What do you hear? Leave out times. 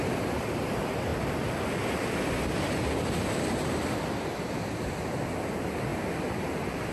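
Mediterranean Sea waves breaking and washing onto the shore.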